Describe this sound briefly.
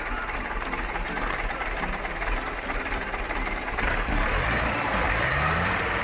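Mitsubishi Canter truck's diesel engine running.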